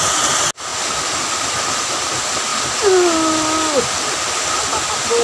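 Steady rushing noise like running water, which cuts out for an instant about half a second in. Over it, about two and a half seconds in, a low hooting call slides down in pitch, holds, then drops away, and a second hoot begins near the end.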